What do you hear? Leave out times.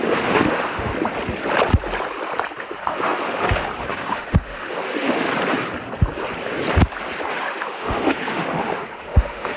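Bow wave of a Marieholm IF folkboat under sail, rushing and splashing against the hull in uneven surges.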